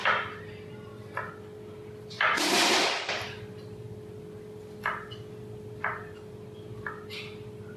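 A knife cutting the rind off a whole pineapple on a cutting board: a string of short, separate cutting strokes, the loudest a longer slice lasting about a second, about two and a half seconds in. A steady hum runs underneath.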